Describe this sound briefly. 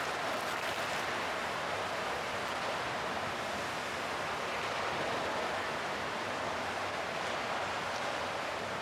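Fountain water splashing with a steady rush, with a few brief sharper splashes standing out.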